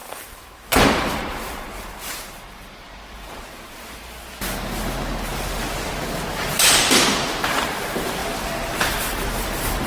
Köln Hbf: in der Bahnhofstiefgarage, auf dem Weg zum Gleis - In der Bahnhofstiefgarage, auf dem Weg zum Gleis 4
Cologne Mainstation: in the garage, on the way to platform 4…
Cologne, Germany, 2 October